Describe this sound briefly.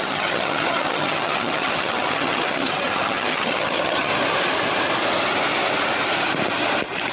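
Artificial waterfalls pouring down a rock face into a pool, a steady rushing of water.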